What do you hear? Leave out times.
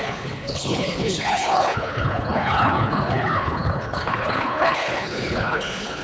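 Basketball game in a gym: a ball bouncing on the court amid a steady din of voices from the crowd and players.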